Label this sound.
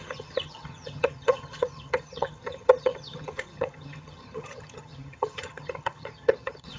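ladle stirring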